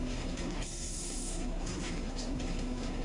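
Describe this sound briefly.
Cabin noise aboard a moving Neoplan/ELVO N4007 city bus: the engine note rises and falls as the bus speeds up and slows, over many small rattles and knocks from the body and fittings.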